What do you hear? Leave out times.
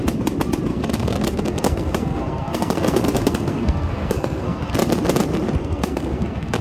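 Fireworks display in a dense barrage: aerial shells bursting and crackling in a rapid, unbroken string of bangs, like machine-gun fire.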